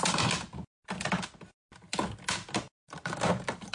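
Plastic makeup tubes and lipstick cases clicking and clacking against each other and against a clear acrylic drawer as they are set in. The clatter comes in about four short bursts with brief silent gaps between them.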